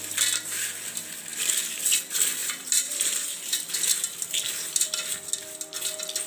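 A hand tossing crisp fried mixture snack (sev, boondi, peanuts and roasted gram) in a metal bowl: a steady stream of dry, crackly rustling with hard bits clinking against the metal, dying down near the end.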